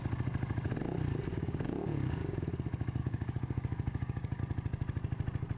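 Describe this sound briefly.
Honda Grom MSX125's single-cylinder 125 cc engine running steadily through an aftermarket exhaust.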